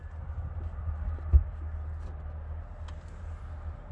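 A Jeep Wrangler's removable rear quarter glass panel being taken out by hand: faint handling ticks and one short knock about one and a half seconds in, over a steady low rumble.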